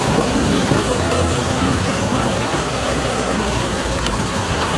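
Fountain water falling from tall spouts into basins, a steady splashing rush.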